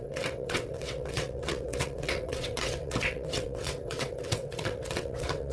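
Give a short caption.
A tarot deck being shuffled by hand.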